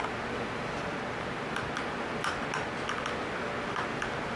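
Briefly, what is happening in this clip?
Small screwdriver driving tiny screws into the side of an external hard drive enclosure: scattered, irregular light clicks and ticks from the tool and screws, over a faint steady hiss.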